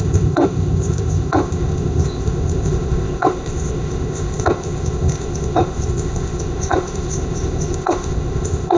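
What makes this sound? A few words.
watercock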